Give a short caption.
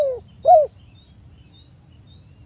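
Spotted dove cooing.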